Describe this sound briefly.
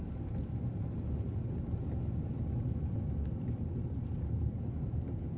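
Steady low rumble of a moving vehicle's engine and tyres on the road, heard from inside the vehicle.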